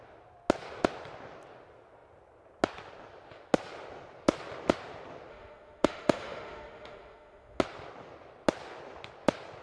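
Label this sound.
fireworks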